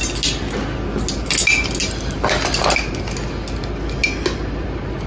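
Metal measuring spoons clinking and clicking in the hands, a string of short sharp clinks with a brief high ring, the loudest about one and a half seconds in. Later come knocks and clicks from a glass coffee jar being handled and opened.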